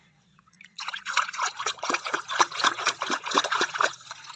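Water splashing and trickling in a plastic tub as a hand swishes a small plastic toy animal through it, a rapid irregular patter of little splashes starting about a second in.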